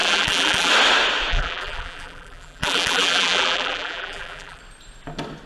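Semi-automatic pistol firing: three shots in quick succession, then two more about two and a half seconds in. Each shot rings on in a long echo off the walls of the indoor range.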